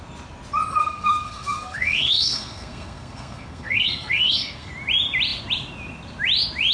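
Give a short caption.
Shepherd's whistle commands to a working sheepdog.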